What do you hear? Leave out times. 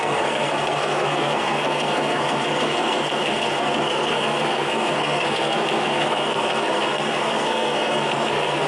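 Metal lathe running: its motor, headstock gearing and spinning chuck give a steady mechanical drone. Over it, a fast, even ticking rattle comes and goes.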